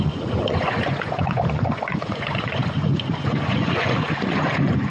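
Small waves lapping and splashing against rocks at the water's edge, many small irregular splashes, with some wind buffeting the microphone.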